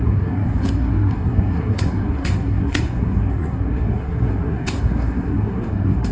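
Person eating: a handful of sharp, irregular clicks and crunches of chewing and utensils over a steady low background hum.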